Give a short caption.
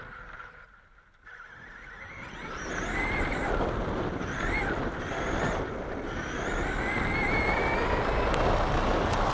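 Traxxas E-Revo Brushless RC monster truck driving, heard from on board: the brushless electric motor's whine rises and falls in pitch through several bursts of acceleration and slowing, over a rushing noise from the drivetrain and tyres.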